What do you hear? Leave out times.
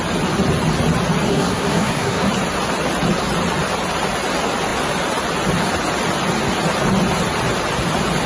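Heavy rain falling steadily with deep rumbles of thunder.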